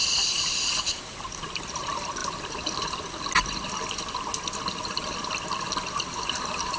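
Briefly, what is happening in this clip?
Underwater scuba breathing.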